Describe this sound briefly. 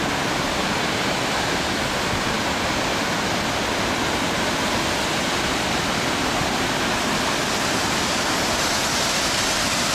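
A mountain waterfall running steadily: an even, unbroken rush of falling water.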